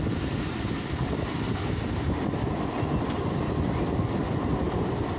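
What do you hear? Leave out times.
Passenger train running steadily, heard from beside an open coach window: a continuous rumble of the wheels on the rails.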